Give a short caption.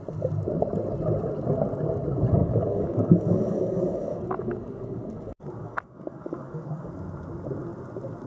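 Scuba diver breathing through a regulator underwater.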